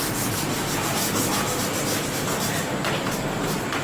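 Marker pen writing on a sheet of chart paper: a steady scratchy rubbing as the word is written, with a couple of sharper strokes near the end.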